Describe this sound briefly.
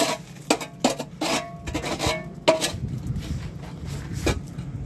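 A shovel blade chopping and scraping a crust of ice off a concrete path, the ice cracking into plates that clatter and tinkle.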